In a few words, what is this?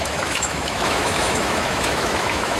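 water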